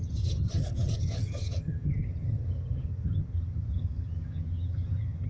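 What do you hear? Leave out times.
Wind rumbling and buffeting on the microphone in irregular gusts.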